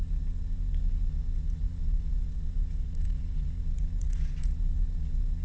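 Steady low electrical hum. A few faint computer keyboard key clicks come about three and a half seconds in.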